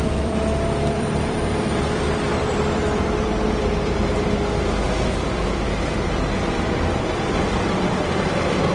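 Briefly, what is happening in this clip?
Diesel bus engine and automatic gearbox heard from inside the passenger saloon, running steadily.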